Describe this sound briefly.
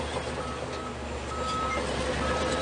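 Shantui bulldozer's diesel engine running steadily under load, with several louder knocks and clatter as it works.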